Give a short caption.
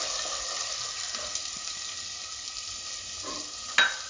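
Chopped onion frying in hot oil in a pressure cooker.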